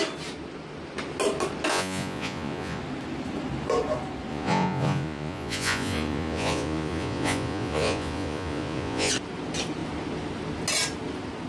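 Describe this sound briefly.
A steel serving spoon scraping and clinking against a metal cooking pot and steel plates as cooked rice is dished out, in many irregular sharp clinks over a steady low hiss.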